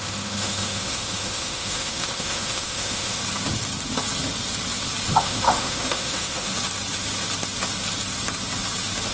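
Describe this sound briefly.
Sliced onions and pork sizzling steadily in a frying pan.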